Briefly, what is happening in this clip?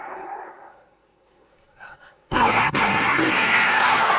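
Four gunshots.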